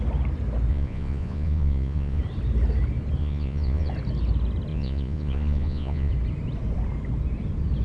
Strandbadweg, Mannheim, Deutschland - Strandbad Ambiente
Strandbad, Rhein, Schiffe, Gänse mit Jungtieren, Wellen, Wind, Vögel, urbane Geräusche
Baden-Württemberg, Deutschland, 7 June